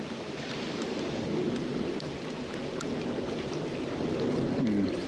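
Small river flowing steadily, an even rush of moving water, with two sharp clicks a little under a second apart just over one and a half seconds in.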